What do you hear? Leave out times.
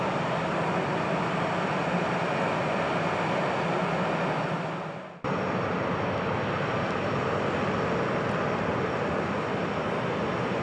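Airbus A321 jet engines running at taxi power: a steady rumble with a faint high whine.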